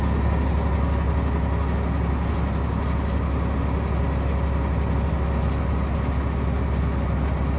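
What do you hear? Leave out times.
Scania Omnicity single-decker bus running along, heard from inside the passenger saloon: a steady low engine and road rumble with a faint constant hum.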